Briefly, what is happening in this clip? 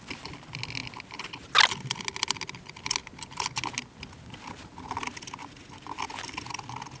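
Rivet nuts being set in a sheet-metal bracket with a hand rivet nut tool: scattered sharp metallic clicks, with longer stretches of crunching and scraping as the tool is worked.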